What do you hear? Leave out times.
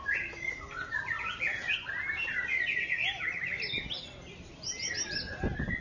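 White-rumped shama singing a long, unbroken run of varied warbling phrases, with fast trills now and then.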